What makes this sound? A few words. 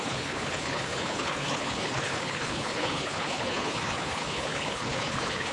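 stream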